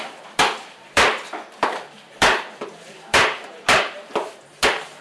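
Heavy cleaver chopping fish on a wooden chopping block: about nine sharp, loud strikes at an uneven pace, roughly one every half second to second.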